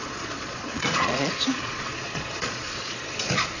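Spoon stirring and scraping chunks of cod, peppers and onions with tomato paste in a sizzling frying pan. A sharp clink of the spoon against the pan comes about a second in, with several lighter knocks later.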